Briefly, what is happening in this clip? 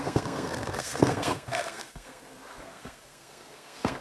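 Cardboard box inserts and a paper cover sheet being slid, folded and rustled by hand while a computer is unpacked.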